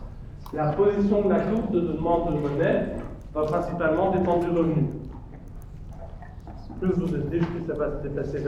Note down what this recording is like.
In the big Agora auditoire, a course of economy.